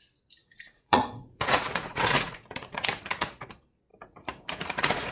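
A plastic bag of rolled oats being handled, crinkling in irregular spells, with a sharp thunk about a second in.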